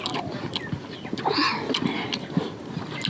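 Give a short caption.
People eating rice and curry with their hands.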